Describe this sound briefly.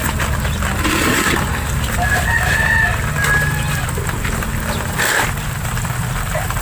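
A rooster crowing faintly, over light clicks and rustling from the catch of shrimp, crabs and wet leaves being stirred in a plastic basin.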